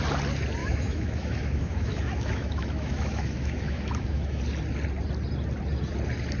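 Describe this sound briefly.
Small wavelets lapping and washing over the sandy shallows of a lake shore, with a steady low rumble underneath.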